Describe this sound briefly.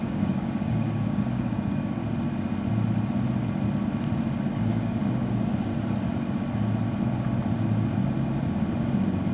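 Heavy diesel truck engines running steadily at low speed with a continuous low rumble.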